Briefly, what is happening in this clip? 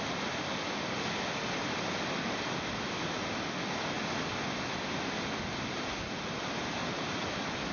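Steady rushing of whitewater rapids on a river in high-water flood.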